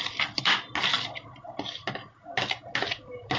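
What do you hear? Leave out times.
Sharp, irregular clicks and taps of a utensil on plastic dishes as chopped onion, tomato and coriander are scraped from a plastic plate into a bowl of raw eggs.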